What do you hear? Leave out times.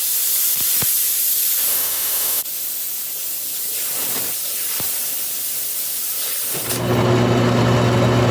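A hand plasma cutter hissing steadily as it cuts a steel plate.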